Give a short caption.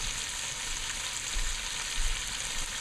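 Beef pieces coated in curry masala sizzling steadily as they fry in a metal pot.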